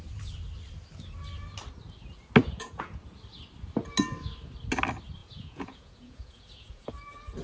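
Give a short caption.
Food-prep clatter: a few sharp clicks and knocks of a metal dough scraper and baking tray against a wooden board.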